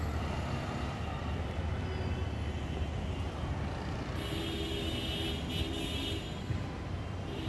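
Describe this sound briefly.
A heavy vehicle's engine running with a steady low hum over general traffic noise.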